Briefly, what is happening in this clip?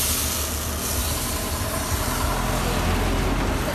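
Steady low rumble of road traffic.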